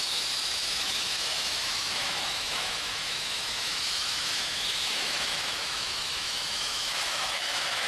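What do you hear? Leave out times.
Radio-controlled off-road model buggies running on an indoor track: a steady high whine over a hiss of tyre and drivetrain noise.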